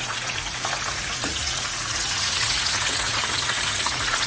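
Breaded crab pieces deep-frying in a wok of hot canola oil: a dense, steady sizzle and crackle of bubbling oil over a low steady hum.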